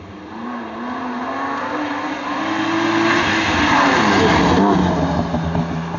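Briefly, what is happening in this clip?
Rally car engine, apparently a BMW E36 3 Series, accelerating hard as it comes closer.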